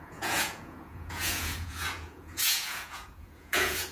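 Putty knife scraping plaster across a wall in about four strokes, roughly one a second, spreading a thin coat of filler over cracks.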